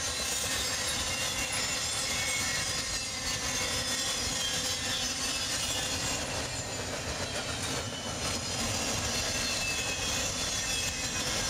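Intermodal freight train rolling past close by: a loud, steady rumble and rattle of car wheels on the rails, with faint high-pitched wheel squeal drifting over it.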